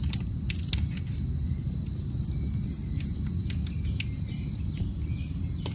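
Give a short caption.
Steady high-pitched chirring of an insect chorus, over a low background rumble, with a few faint clicks from something being handled.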